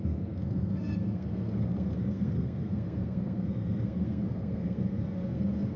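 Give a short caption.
A car driving in city traffic, heard from inside the cabin.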